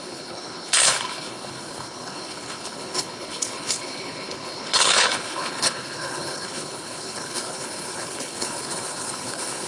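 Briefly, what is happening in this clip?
Steel bolts and fasteners dropped into a stainless steel pot of hot manganese phosphate parkerizing solution: three sharp metallic clinks.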